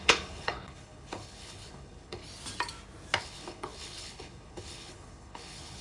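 Metal rolling pin rolling out soft yeast dough on a floured granite counter: a faint rubbing with about ten irregular light knocks as the pin and hands meet the stone.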